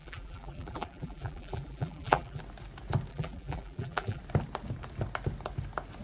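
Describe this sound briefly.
A spoon beating thick cake batter by hand in a clear plastic tub.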